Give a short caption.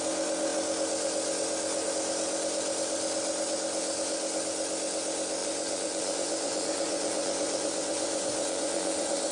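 Pneumatic paint spray gun hissing steadily as it sprays, over the steady hum of the air compressor feeding it.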